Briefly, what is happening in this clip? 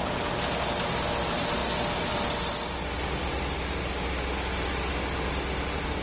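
Steady drone of tractor engines and machinery unloading chopped corn silage into a silage bagger, with a strong low rumble and several steady hums.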